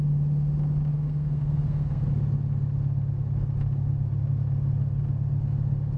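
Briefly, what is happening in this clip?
Car engine heard from inside the cabin, pulling away from a stop.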